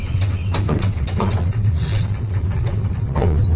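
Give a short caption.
Old Soviet-era passenger elevator travelling in its shaft: a steady low rumble with irregular metal rattles and clanks.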